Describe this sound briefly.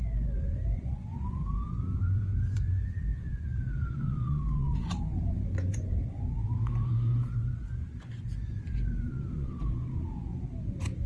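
A faint emergency vehicle siren sounding a slow wail.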